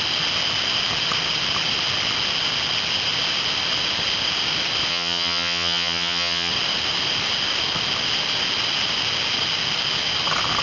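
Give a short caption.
Kawasaki ZR-7S air-cooled inline-four motorcycle running at speed, its engine mixed into a loud, steady rush of wind and road noise on a bike-mounted microphone.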